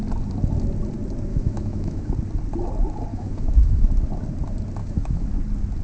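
Water noise picked up by a camera held underwater: a muffled, steady low rumble of moving water with scattered faint clicks and crackles.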